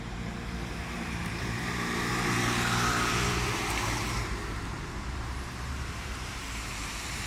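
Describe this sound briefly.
Road traffic passing at a tram stop.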